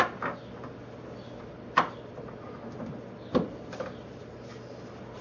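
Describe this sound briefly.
Scattered metallic clicks and knocks from a torque wrench and hand tools being worked on subframe bolts.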